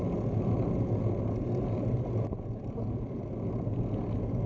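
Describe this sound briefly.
Steady wind rumble on the microphone of a handlebar-mounted action camera on a moving bicycle, with road noise mixed in.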